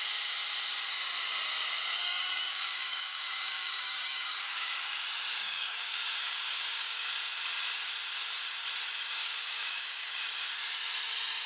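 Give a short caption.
Electric drill spinning an abrasive sanding wheel against carved wood: a steady high-pitched motor whine over the rasp of sanding, its pitch dipping briefly and recovering several times.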